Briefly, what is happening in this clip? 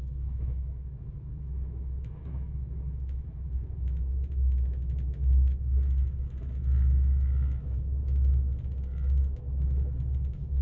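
Alfa Pendular Class 4000 electric tilting train running at speed, heard from inside the carriage.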